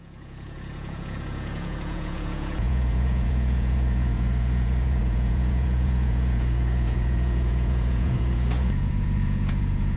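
Kubota B2601 compact tractor's three-cylinder diesel engine idling steadily. It fades in at the start, then turns abruptly louder and steadier about two and a half seconds in and shifts slightly in tone about eight and a half seconds in.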